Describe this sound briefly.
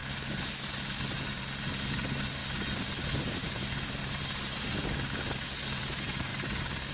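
Turbine helicopter running on the ground with its rotor turning: a steady high-pitched turbine whine over rotor and engine noise.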